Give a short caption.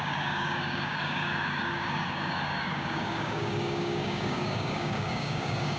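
Boeing 767 twin jet engines running steadily at taxi power: a continuous jet hiss and hum.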